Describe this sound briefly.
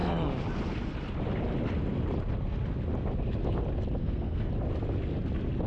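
Strong wind buffeting the microphone, a steady low rumble, with the sea around the jetty heard faintly beneath it.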